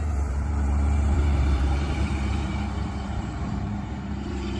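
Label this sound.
air horn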